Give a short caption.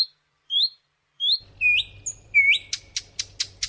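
Common redstart calling: short rising whistled notes and runs of rapid ticks, with three louder rough notes in a row.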